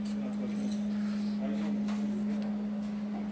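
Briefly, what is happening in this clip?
A steady, even hum, with faint voices and a few light clicks in the background.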